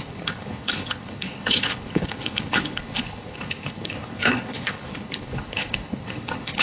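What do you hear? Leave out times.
Scattered light metallic clicks and rattles of a Subaru EX30 engine's timing chain and camshaft being worked loose by hand from its overhead-cam cylinder head.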